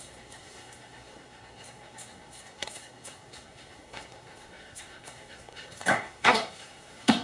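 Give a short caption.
Thinning shears snipping through a Cocker Spaniel's coat, an irregular run of soft clicks as the coat is tipped.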